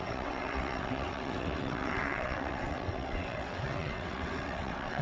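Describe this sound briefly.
Steady jet-turbine noise from a parked Boeing C-17A Globemaster III, an even rush with faint high tones on top.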